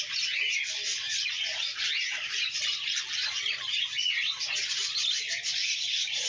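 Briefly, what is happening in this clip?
Budgerigars chattering and warbling without a break: a dense stream of rapid, high-pitched chirps at an even level.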